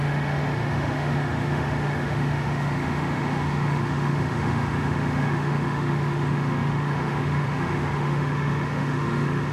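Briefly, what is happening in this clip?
Steady running hum of a ThawRig's equipment: its Honda small engine together with the vacuum tank system, unchanging.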